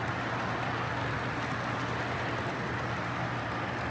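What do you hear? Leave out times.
Model freight cars rolling past on metal track: a steady rolling noise of wheels on rail with a few faint clicks.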